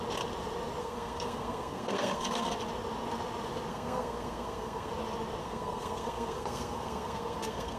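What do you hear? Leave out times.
Honeybees buzzing in a steady hum around a hive, with a few sharp knocks.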